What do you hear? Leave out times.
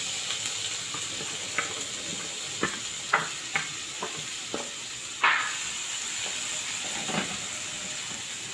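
Chopped onion, bell pepper, tomato and garlic sizzling in hot oil in a nonstick frying pan as a sofrito.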